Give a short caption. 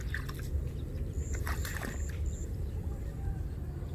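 Bare feet wading through shallow, muddy pond water.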